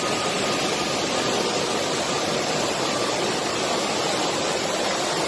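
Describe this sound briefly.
Floodwater rushing through the open spillway gates of a dam, a steady loud rush of water.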